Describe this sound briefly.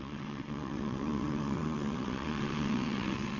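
ATR 72-600 twin turboprop landing, its propellers giving a steady droning hum.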